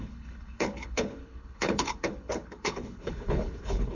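Irregular sharp clicks and knocks, about a dozen, as a Corsa instrument cluster is handled and pushed into place in a car's dashboard.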